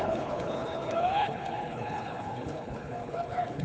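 Voices calling out across a baseball stadium: drawn-out calls that rise and fall in pitch, over the steady murmur of the ballpark.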